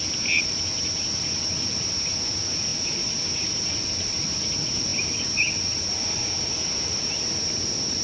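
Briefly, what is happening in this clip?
Steady, high-pitched drone of insects in the bush.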